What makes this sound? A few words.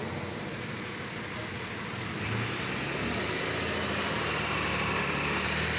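truck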